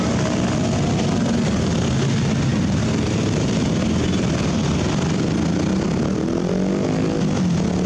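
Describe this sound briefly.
Motorbike and scooter traffic.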